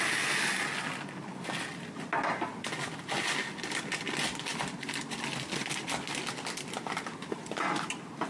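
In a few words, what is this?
tea leaves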